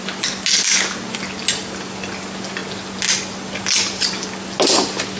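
Crab leg shells cracking and snapping as they are picked apart and eaten: scattered short sharp cracks, the loudest about four and a half seconds in.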